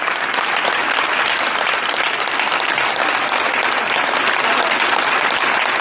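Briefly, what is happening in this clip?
A large audience applauding steadily, a dense even clapping. The last chord of the orchestra and choir breaks off just as it begins.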